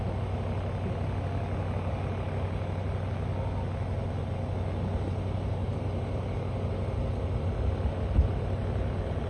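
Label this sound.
vehicle engine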